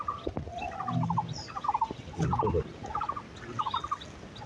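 Short chattering animal calls, each a quick run of three to five pulses, repeated every half second to a second, with a few sharp clicks in between.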